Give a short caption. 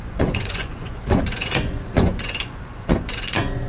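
Ratchet head of a click-type torque wrench clicking in short runs as it is swung back and forth on short strokes, tightening a rear brake caliper guide bolt.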